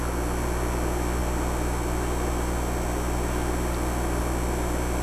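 Steady, even hum of a TomTec Quadra 4 SPE automated liquid handler idling with its panels off, a few low tones under a light hiss, with no motor strokes or clicks.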